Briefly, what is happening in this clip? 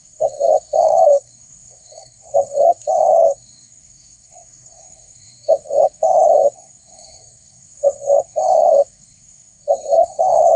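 Spotted dove cooing.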